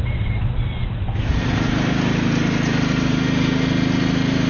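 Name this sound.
lawn mower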